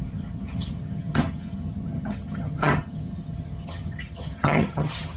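People eating at a table: three sharp clicks or taps from forks, plates and chewing, the loudest about three seconds in, over a low steady hum.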